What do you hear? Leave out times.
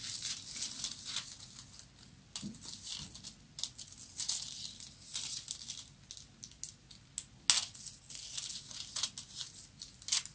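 Thin gold hot-foiling foil crinkling and tearing as it is handled and pulled apart by hand, with scattered sharp crackles.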